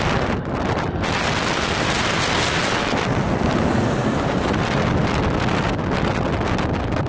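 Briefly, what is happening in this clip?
Large jet airliner passing low overhead with its landing gear down, its engines a loud, steady wash of jet noise, with wind buffeting the microphone.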